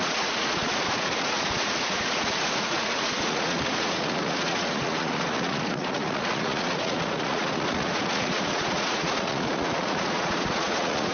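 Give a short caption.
Loud, steady wind noise buffeting a phone's microphone as the phone rides exposed on the outside of a moving car.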